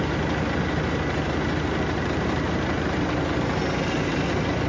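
Forklift engine running steadily with an even, fast pulse, the forklift holding a loaded cage at the container door.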